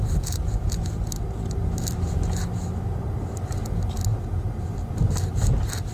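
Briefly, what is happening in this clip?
Kia Seltos driving, heard from inside the cabin.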